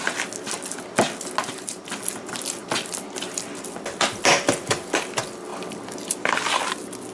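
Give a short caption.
A hand beating thick split-pea and flour batter in a plastic bowl.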